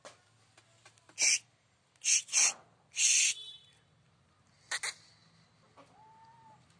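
A young rooster gives short, loud, harsh calls: about six brief bursts in quick groups through the middle, then one short clear note near the end.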